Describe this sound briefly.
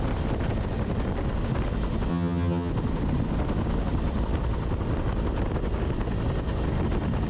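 Bell UH-1 Huey helicopter in flight, heard from inside its open-sided cabin: steady, loud turbine and rotor noise with wind.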